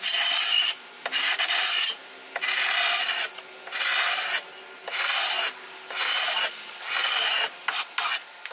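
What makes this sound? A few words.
file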